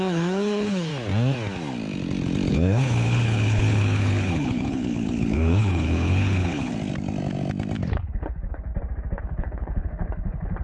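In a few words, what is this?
chainsaw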